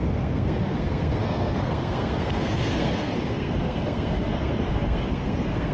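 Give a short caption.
Small waves washing at the water's edge, with wind blowing on the microphone.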